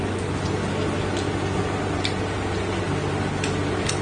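Oil sizzling in a frying pan: a steady hiss with faint scattered crackles, over a low steady hum.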